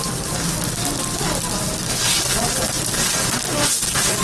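Thick A5 Kobe beef steak searing on a hot teppanyaki griddle: fat sizzling and crackling with many small spits. It grows louder from about two seconds in, with a sharp burst of sizzle near the end.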